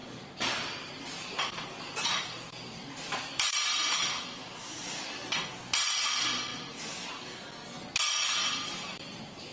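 Loaded barbell with weight plates knocking down onto the gym floor on each deadlift rep, a sharp clank with a short metallic ring about every two seconds.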